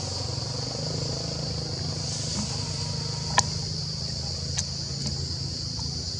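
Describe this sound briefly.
Steady, high-pitched chorus of insects chirring without a break, with a few short sharp clicks scattered through it.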